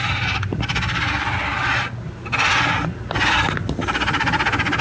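A Mag-Float magnetic algae cleaner dragged across aquarium glass in three scraping strokes, a rasp with a fast fine chatter in the last stroke. Its bladed edge is gliding over hard green spot algae without taking it off.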